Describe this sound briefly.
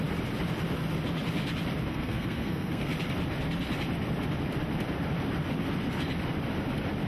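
Steam locomotive 50 3673, a German class 50 2-10-0, running with its train: a loud, steady rumble of wheels and running gear on the rails.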